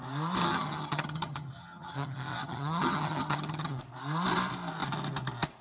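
BMW M3's stage 2+ tuned twin-turbo straight-six with a full aftermarket exhaust, revved three times, the pitch climbing and dropping each time. Near the end there is a run of exhaust crackles, and then it cuts off suddenly.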